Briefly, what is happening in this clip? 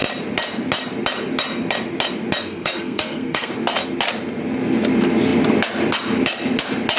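Hand hammer blows on a steel disc being dished into a round steel ring on the anvil, forging a shield boss.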